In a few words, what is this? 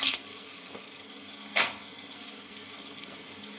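water tap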